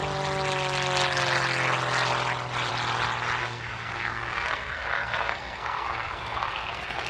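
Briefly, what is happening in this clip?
A small jet aircraft flying past, its high whine falling in pitch as it goes by. After an abrupt change, a single-engine propeller aerobatic plane makes a low pass, its engine note dropping in pitch as it passes.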